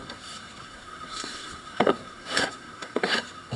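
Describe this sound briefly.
Wooden axe handle being shaved down by hand with an edged tool, so that it will fit the axe head: a string of short scraping cuts with pauses between them.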